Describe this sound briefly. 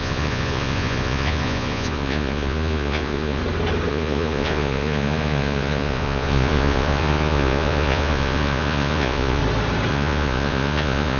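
John Deere 3350 tractor's diesel engine running steadily as the tractor drives across a field, heard from inside the cab.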